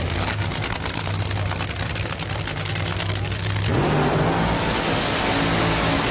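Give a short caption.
Drag racing cars doing burnouts: the engines run at high revs with a rapid crackling exhaust.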